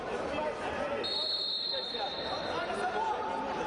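Spectators and officials chattering in a sports hall, with one blast of a referee's whistle about a second in, lasting just under a second.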